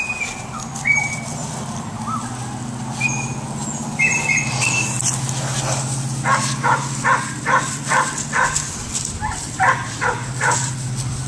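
Outdoor ambience: short high bird chirps in the first half over a steady low hum. In the second half, a quick run of about a dozen short rhythmic sounds comes about two a second.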